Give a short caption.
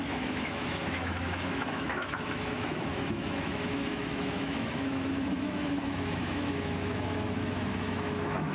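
Volvo crawler excavator's diesel engine and hydraulics running steadily as it dumps, swings and digs. A few short knocks stand over the drone.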